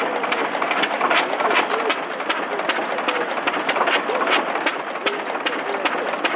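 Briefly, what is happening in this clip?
Small vintage stationary engine running steadily.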